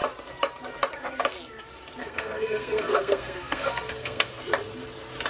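A metal spoon stirring and scraping chopped meat as it fries in oil in a stainless steel pot: steady sizzling with irregular clinks and scrapes of the spoon against the pot.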